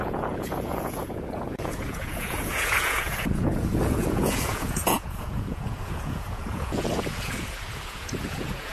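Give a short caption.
Wind buffeting the microphone over river water splashing and lapping in the shallows, swelling and easing in gusts.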